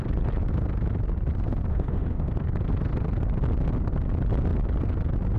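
Wind buffeting the microphone: a loud, steady low rumble with a rough, fluttering texture.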